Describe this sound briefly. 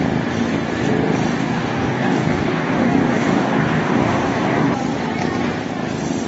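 Kittens purring steadily and close up, a continuous low rumbling purr.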